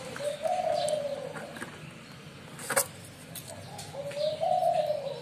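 A pigeon cooing twice, two drawn-out coos about four seconds apart, with one sharp click between them.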